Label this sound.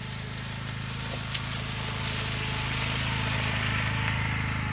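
UTV engine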